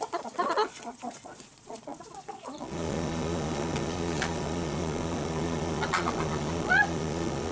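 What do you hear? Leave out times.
A flock of backyard hens, silkies among them, clucking in many short overlapping calls.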